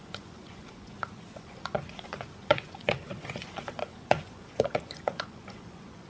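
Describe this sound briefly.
Kitchen containers and utensils being handled, giving scattered light knocks and clicks.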